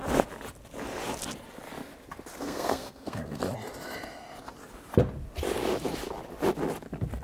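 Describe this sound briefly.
Heavy nylon seat cover rustling and scraping as it is pulled and tugged over a utility vehicle's seat back, in irregular rasps.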